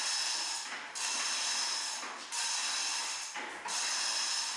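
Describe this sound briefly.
Hand chain hoist being worked to lift a heavy load.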